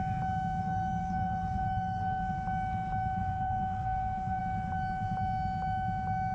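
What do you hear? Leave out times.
Level-crossing warning alarm sounding one unbroken high tone, over the low rumble of motorcycles, cars and buses idling at the lowered barriers.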